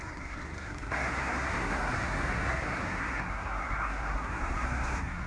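Steady outdoor background rush, a noisy hiss over a low rumble with no clear single source, that jumps in level and tone about a second in and changes abruptly twice more.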